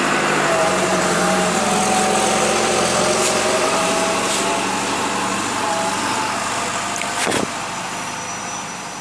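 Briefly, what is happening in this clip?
A motor vehicle passing on the street.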